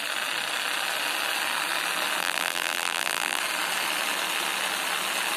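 Black+Decker corded jigsaw running steadily with no load, its electric motor and reciprocating blade stroking in free air after a T-shank blade has been fitted.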